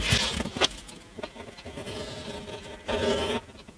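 A fly buzzing faintly on and off, louder for a moment about three seconds in, with soft rustling and light taps of hands handling a paper template on a wooden guitar top.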